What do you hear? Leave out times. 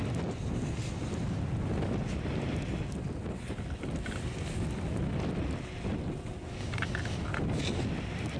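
Wind buffeting the microphone on an open chairlift, a loud low rumble that swells and dips in gusts.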